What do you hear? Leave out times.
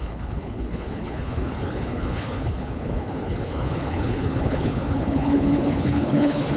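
NJ Transit multilevel coaches rolling past close by.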